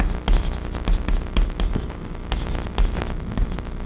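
Chalk writing on a chalkboard: a quick, irregular run of faint taps and short scratches as characters are written stroke by stroke.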